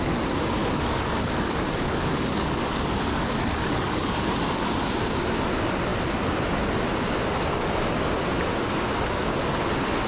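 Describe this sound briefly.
Small stream running fast, a steady rush of water.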